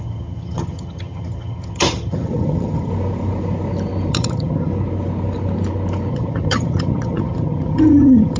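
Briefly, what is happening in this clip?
Metal spoon clinking and scraping against a ceramic bowl as yogurt with granola and strawberries is scooped and stirred.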